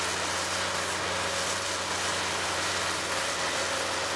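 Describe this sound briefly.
Heavy diesel engines of a Caterpillar 385C LME hydraulic excavator and a Cat 775 dump truck running steadily while the excavator digs and swings.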